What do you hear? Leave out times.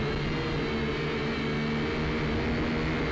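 Small drone's electric motors and propellers whirring loudly and steadily in flight, heard close up through its own onboard camera.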